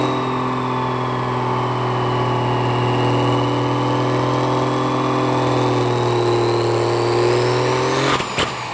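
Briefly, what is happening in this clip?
Compound-turbo Cummins diesel pickup under full load on a chassis dyno, with a turbo whistle over the engine note.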